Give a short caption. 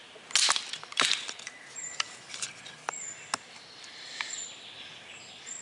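Hand-forged trekking hatchet chopping into and splitting small pieces of wood on a stump: about a dozen sharp chops and cracks at irregular intervals.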